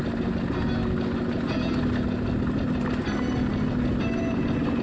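Motorcycle engine running steadily under way, with wind and road noise; the engine note steps up and down a few times with the throttle.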